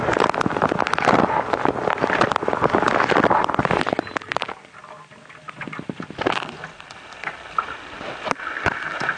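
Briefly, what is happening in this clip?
Water jets of a Haier countertop dishwasher spraying and splashing straight onto a waterproof camera riding inside the wash tub: a dense spatter like heavy rain on a surface.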